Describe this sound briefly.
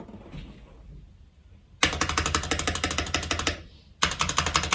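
Mechanical keyboard being typed on. Single keystrokes come first, with small gaps between them.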